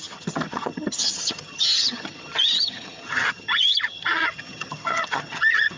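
Baby macaque crying: a string of short, high-pitched squeals and screeches, about one a second, many sliding up and down in pitch.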